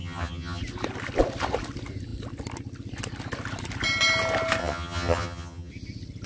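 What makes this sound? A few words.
water splashing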